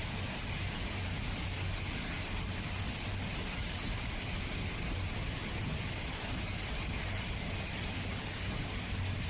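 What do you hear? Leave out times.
Steady background hiss with a low, even hum underneath and no distinct sounds standing out.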